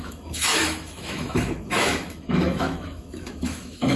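Plastic tube frame parts and fabric panels of a clothes rack being handled during assembly: short knocks, clatters and scrapes, with about three louder ones a second or two apart.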